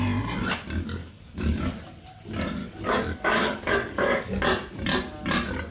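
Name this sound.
pig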